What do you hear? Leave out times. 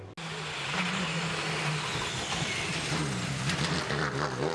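BMW E30 rally car's engine held at a steady high pitch.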